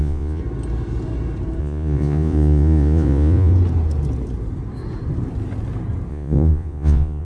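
Car engine and road noise heard from inside the cabin while driving slowly, the engine note growing louder for a couple of seconds midway. Two sharp knocks about half a second apart near the end are the loudest sounds.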